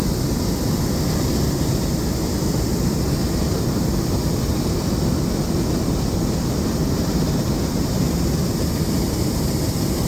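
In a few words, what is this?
balloon burner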